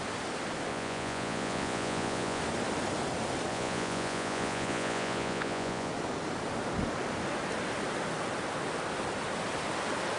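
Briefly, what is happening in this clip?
Steady rush of surf washing onto a sandy beach.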